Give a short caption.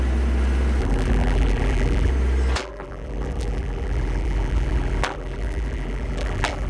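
John Deere skid steer loader's diesel engine running steadily under hydraulic work.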